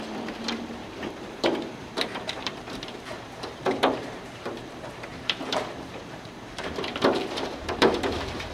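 Hailstones pelting down: a steady hiss with irregular sharp clacks of stones striking hard surfaces, coming thicker and louder near the end.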